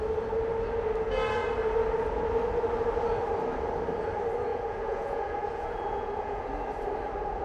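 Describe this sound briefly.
Elevated subway train on the steel El structure, most likely the Market-Frankford Line.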